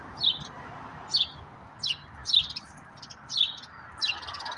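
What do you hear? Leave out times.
Small birds chattering.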